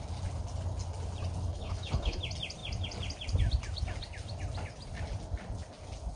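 A bird singing a rapid trill of short falling notes, about seven a second, starting about one and a half seconds in and trailing off fainter after a couple of seconds. Underneath is a faint steady rain patter, with a soft low thump about three seconds in.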